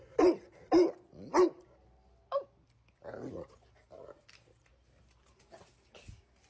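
Large mastiff-type dog barking four times in quick succession, about one bark every half second, then quieter.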